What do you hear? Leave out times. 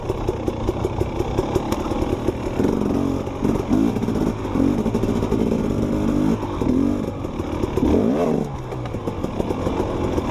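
Enduro dirt bike engine being ridden hard through tight forest singletrack, the revs rising and falling constantly with the throttle.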